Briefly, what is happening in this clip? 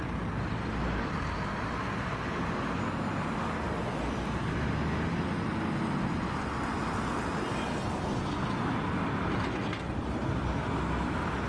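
City street noise of trams and road traffic: a steady rumble of passing cars and trams.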